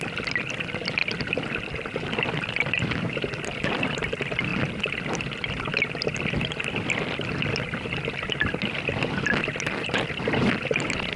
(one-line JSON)
{"title": "Eastman Hall, Ithaca, NY, USA - Stream droplets", "date": "2021-02-17 13:00:00", "description": "Flowing and dripping water caused by snow melt near Eastman Hall, footsteps in the snow and muffled voices can be heard\nRecorded with a hydrophone", "latitude": "42.42", "longitude": "-76.49", "altitude": "278", "timezone": "America/New_York"}